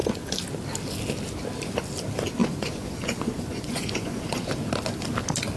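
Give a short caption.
Eating sounds: biting into and chewing crispy fried chicken and chicken nuggets, with irregular sharp crunches of the breading scattered throughout.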